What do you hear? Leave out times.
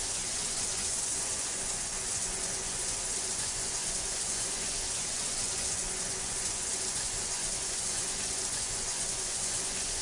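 Shower spray running, a steady rush of falling water.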